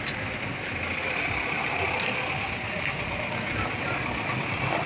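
Street ambience: a steady hum of traffic and town noise, with a few faint clicks.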